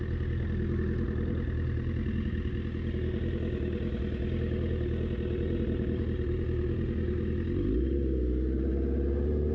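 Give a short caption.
Motorcycle engine running under way.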